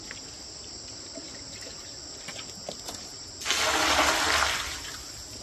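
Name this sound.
rooster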